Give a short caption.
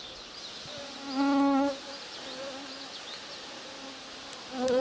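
A flying insect buzzing close past the microphone.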